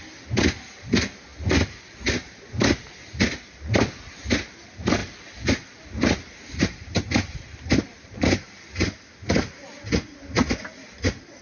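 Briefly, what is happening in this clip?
Long wooden threshing sticks beating down on a layer of grain straw.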